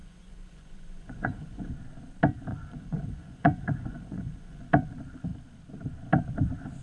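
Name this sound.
kayak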